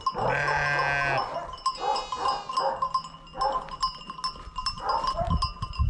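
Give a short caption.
A flock of sheep bleating.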